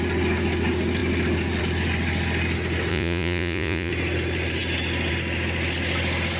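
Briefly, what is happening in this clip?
Tractor engine running steadily, driving a capstan winch that reels in a seine-net rope.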